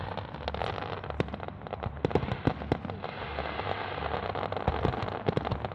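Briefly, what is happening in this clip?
Fireworks display bursting.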